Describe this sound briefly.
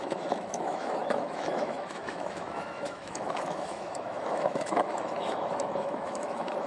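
Small hard wheels rolling on a concrete path, a steady rumbling hiss.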